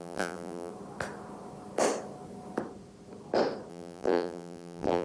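Seven sharp clicks at an even beat, about one every three-quarters of a second.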